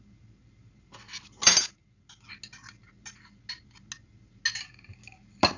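Metal spoon and a small cup clinking and scraping against a ceramic mixing bowl as butter is spooned in: a few sharp clinks, the loudest about one and a half seconds in and another near the end, with lighter taps between.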